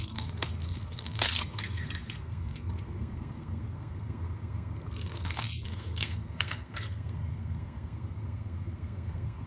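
Aluminium foil wrapper of a Kinder Surprise chocolate egg crinkling and tearing as it is peeled off by hand, in several short bursts over a steady low hum.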